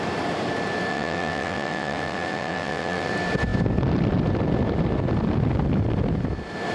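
Comfort Aire 15,100 BTU window air conditioner running with its fan on high speed: a steady rush of blowing air with a thin high whine. From about three and a half to six and a half seconds in, the air blast from the front vent hits the microphone as a deep rumble, then the steady fan noise returns.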